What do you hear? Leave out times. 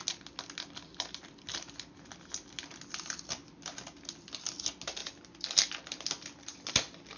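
Fingers and fingernails picking at the plastic protective wrap on a laptop.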